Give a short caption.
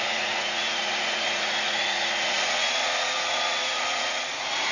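Chainsaw running steadily as it cuts into the base of an ash trunk.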